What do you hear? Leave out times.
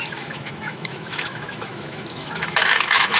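Bricklaying with wet cement mortar: scattered scrapes and taps of a trowel and bricks.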